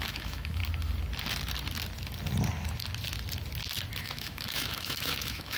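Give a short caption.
Plastic packaging crinkling and tearing in irregular bursts as a plastic mailer and clear plastic bags are opened and handled by hand.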